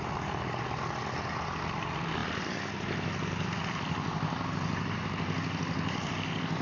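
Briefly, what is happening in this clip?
A column of military vehicles, including a tracked armoured vehicle and a camouflaged jeep, driving past on a road, their engine noise growing steadily louder as they approach.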